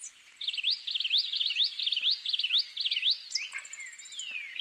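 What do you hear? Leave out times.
Wild songbirds calling.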